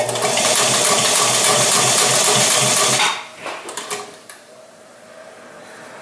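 1949 Singer 31-15 industrial sewing machine with a roller foot, stitching rapidly through thick leather over a steady motor hum for about three and a half seconds, then stopping suddenly. A few light knocks come near the end.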